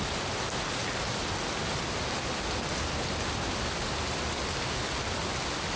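Steady, even rushing hiss with a low rumble beneath it and a few faint ticks.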